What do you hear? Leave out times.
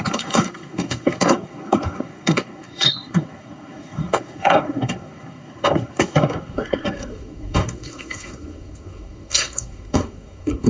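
Water splashing and dripping as hands squeeze blanched mugwort leaves in a steel strainer.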